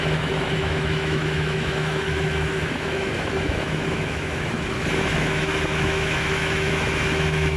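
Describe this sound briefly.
Vikhr-25 two-stroke outboard motor running steadily at speed on an aluminium Kazanka boat, over a rush of wind and water.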